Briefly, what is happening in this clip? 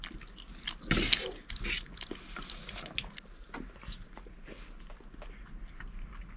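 Irregular clinking, knocking and scraping of pots, dishes and utensils, with a few louder knocks.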